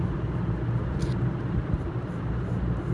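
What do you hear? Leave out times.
Graphite pencil scratching on paper in quick repeated strokes as the edge of a drawn circle is gone over and shaded.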